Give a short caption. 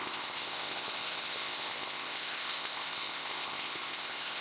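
A Bars Sledopyt motorized tow dog's petrol engine runs steadily under load as the machine pulls through snow.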